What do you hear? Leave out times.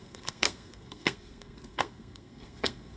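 Stiff chrome-finish trading cards being flipped one at a time off a stack held in the hands, each card making a short, sharp click, about six clicks at an irregular pace.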